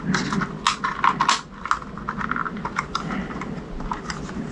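Irregular plastic clicks and taps as the folding arms of a DJI Mavic Mini drone are swung out and the drone is turned in the hands, with the sharpest clicks in the first two seconds and fainter ones after.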